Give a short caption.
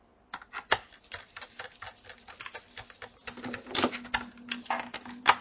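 Hands working on a laptop's underside during reassembly.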